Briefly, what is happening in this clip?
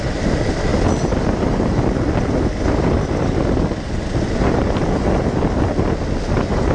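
Motorcycle running at a steady cruising speed of about 50–60 km/h, the engine's drone mixed with loud wind and road noise.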